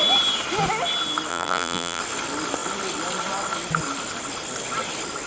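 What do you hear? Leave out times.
Rural outdoor ambience under a steady hiss.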